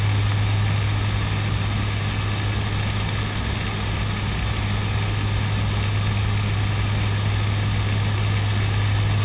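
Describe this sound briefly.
Twin Garrett TPE331 turboprop engines and propellers of a CASA NC-212-200 Aviocar in cruise, heard inside the cockpit as a steady drone with a strong deep hum. The level swells and dips slightly but the engines do not change.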